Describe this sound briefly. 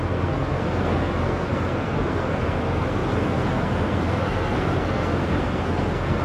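A steady, even rushing roar with no distinct events, the ambient noise of the river gorge.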